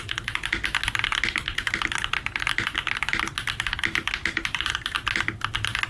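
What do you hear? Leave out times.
Fast continuous typing on a Thera75 V2 mechanical keyboard, top-mounted with a carbon-fibre plate, KTT F1 switches, GMK keycaps and PCB and case foam.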